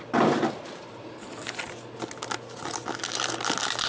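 Paper trading-card pack wrappers rustling and crinkling as the packs are handled, with one louder rustle about half a second in, then scattered light ticks and taps.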